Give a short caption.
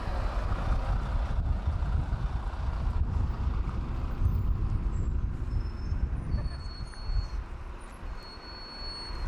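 Outdoor road ambience: wind buffeting the microphone in a steady low rumble, with road traffic passing.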